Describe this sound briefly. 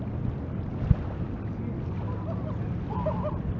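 Steady wind and river-water noise on the microphone.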